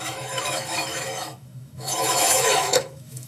Brushing Against Metal
brush, impact, steel, blade, percussion, clank, ting, scabbard, metal, ring, bell, sharpen, shing, sharp, knife, scrape, metallic, hit, clang, sword